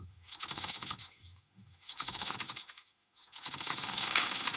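Homemade mini thresher: a small DC motor spins a plastic-bottle drum while a grain stalk is held against it, giving a rapid clicking clatter as the drum beats the grain head. The clatter comes in short bursts with brief gaps for the first three seconds or so, then runs on without a break from a little before four seconds.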